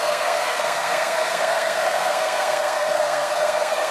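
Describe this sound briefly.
Hair dryer running steadily, a constant rush of air with a steady hum, blowing on hanging sheets of developed 4x5 film to dry them.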